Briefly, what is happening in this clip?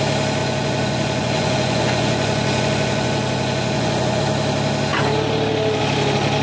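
Sany SY35U mini excavator's diesel engine running steadily while its hydraulics lift a load.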